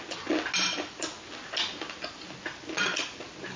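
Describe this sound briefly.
Mouth sounds of chewing crisp fried wonton, with irregular crunches and wet crackles, and now and then a sharp click of chopsticks against a bowl.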